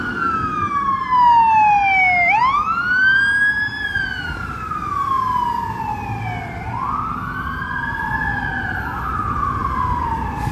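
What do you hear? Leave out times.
City traffic rumble.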